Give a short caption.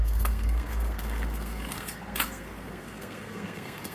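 Kick scooter rolling on concrete.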